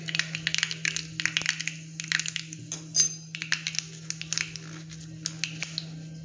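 Mustard seeds popping and crackling in hot oil in a small tempering pan, many quick pops at first that thin out toward the end: the seeds spluttering, the stage of the tempering at which asafoetida goes in.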